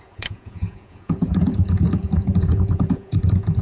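Typing on a computer keyboard. There is a single click about half a second in, then a quick, steady run of keystrokes from just over a second in.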